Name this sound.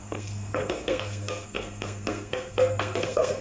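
spatula scraping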